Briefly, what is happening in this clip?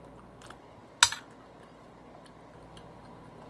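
A person eating beef soup: quiet chewing with scattered sharp clicks and clinks.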